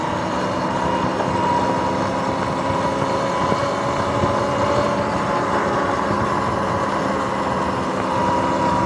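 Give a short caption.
Sur-Ron X electric dirt bike's motor and drive whining while riding, the pitch rising and falling with speed.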